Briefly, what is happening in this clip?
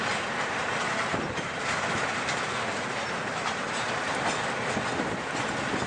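A rail train (flatcars loaded with long welded rails on racks) rolling steadily past, with continuous wheel rumble and clickety-clack over the rail joints.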